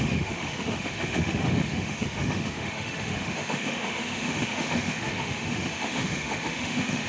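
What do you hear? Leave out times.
Humsafar Special passenger train, hauled by an electric locomotive, passing close by at speed.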